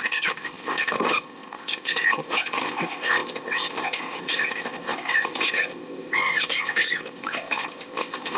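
Food-prep handling: a plastic bag crinkling as boxed brownie mix is shaken out of it, and eggs being cracked and dropped into a plastic mixing bowl, giving a run of small clicks and rustles. A few short high squeaks come near the end.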